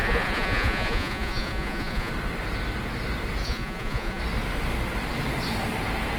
Sec., Zhongshan Rd., 礁溪鄉大義村 - Town
Traffic Sound, In the morning
Zoom H6 XY mic+ Rode NT4